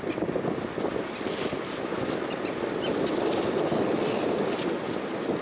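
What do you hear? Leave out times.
Steady wind and sea noise around a small open fishing boat, with wind on the microphone.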